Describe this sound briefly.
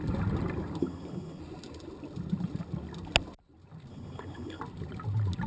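Muffled underwater water noise picked up through a camera housing.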